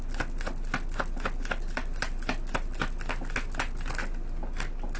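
A deck of tarot cards being shuffled by hand: quick, irregular card snaps and clicks, several a second, thinning out about two thirds of the way through.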